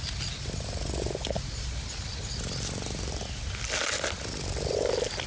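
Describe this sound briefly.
A cat purring steadily close up while being stroked.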